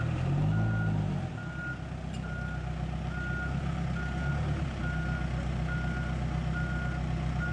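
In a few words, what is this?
backhoe loader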